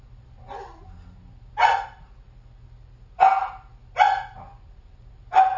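A dog barking in single, spaced barks, five in all, the first one faint and the other four louder, about one to one and a half seconds apart.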